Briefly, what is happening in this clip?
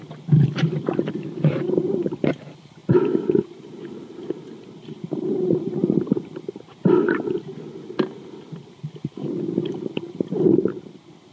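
Muffled underwater sound recorded through a waterproof phone housing: low, uneven rumbling and gurgling of moving water, broken by frequent irregular knocks and clicks.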